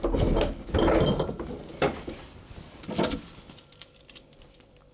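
Knocks, clinks and rustles as a small hotel-room refrigerator is rummaged in and a plastic pudding cup is taken out, over about the first three seconds.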